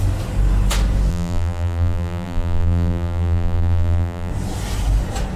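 Emirates Air Line cable car gondola riding in towards its station, heard from inside the cabin. A low steady rumble runs throughout, with two sharp clicks, one about half a second in and one near the end.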